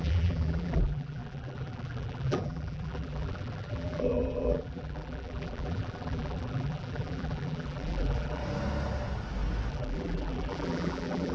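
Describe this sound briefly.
Jeep engine running and revving as it crawls up a rocky off-road climb, with a few knocks from the rocks.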